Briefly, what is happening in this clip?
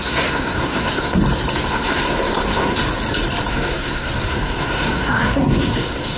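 Tongs moving chicken pieces in a pot of simmering sauce.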